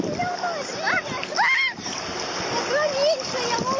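Sea water sloshing and splashing right at the microphone in small waves, with high voices calling out a few times over it, loudest a little under two seconds in.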